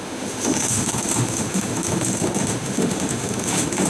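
A plastic K'NEX ball rolling around a spiral of orange K'NEX tubing, a fast, light rattle of small plastic clicks starting about a second in.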